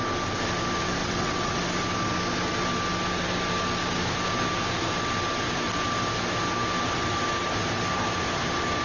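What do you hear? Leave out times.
Automated people-mover train running through an underground tunnel, heard from inside the car. A steady roar on its rubber tyres, with a steady high-pitched whine over it.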